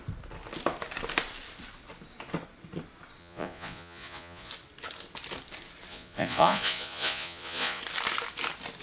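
Plastic shrink wrap and the foil pack wrapper of a 2022 Topps Tier One baseball card box crinkling as hands unwrap it. Scattered crackles give way, about six and a half seconds in, to a denser, louder stretch of crinkling.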